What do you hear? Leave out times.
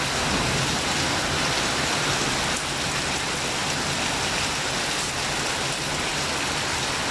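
Steady rain falling: an even hiss that holds the same level throughout.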